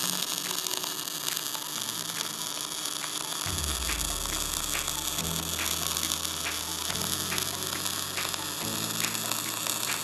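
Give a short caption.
Arc welding around a round roll-cage tube on a rotating positioner: a steady hiss and crackle of the arc without a break, with a low hum underneath that shifts in pitch now and then.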